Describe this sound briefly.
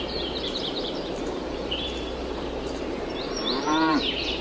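Farmyard ambience.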